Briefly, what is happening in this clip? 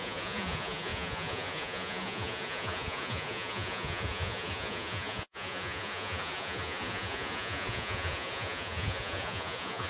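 Water running and splashing off a small wooden water wheel: a steady rush of water.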